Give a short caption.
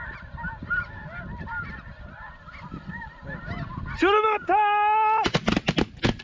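A chorus of snow goose calls, many short high yelps over one another.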